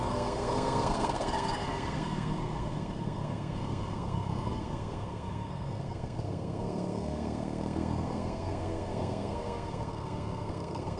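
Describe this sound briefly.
Dirt bike engines running while riding a trail, heard close from a bike-mounted camera.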